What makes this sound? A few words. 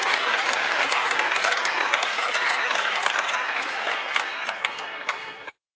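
applause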